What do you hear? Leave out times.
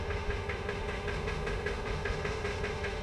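Pair of diesel locomotives running light at low speed.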